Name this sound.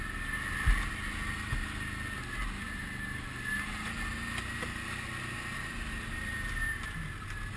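ATV engine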